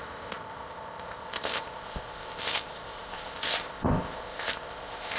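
Footsteps crunching through dry straw and hay, about one step a second, with a sharp click near the start and a heavier thump about three and a half seconds in.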